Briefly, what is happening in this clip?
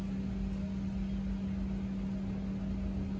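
Steady travelling vehicle's cabin drone: a constant low hum with a deep rumble under it, unchanging throughout.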